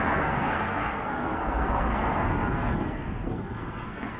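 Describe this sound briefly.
A vehicle passing by in street ambience.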